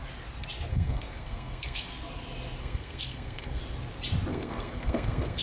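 Charcoal grill under a whole chicken crackling, with scattered sharp pops, and birds chirping in the background.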